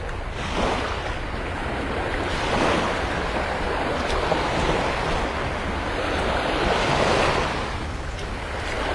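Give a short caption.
Small, gentle waves washing onto the beach.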